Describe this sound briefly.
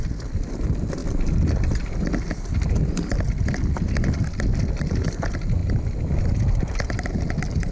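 Mountain bike clattering over a rocky trail: many quick, irregular clicks and knocks from tyres, chain and frame, over a steady wind rumble on the camera microphone.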